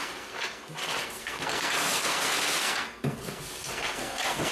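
Cardboard and packing material rustling and scraping as they are handled inside a shipping box, loudest in the middle, followed by a sharp knock and a few lighter knocks near the end.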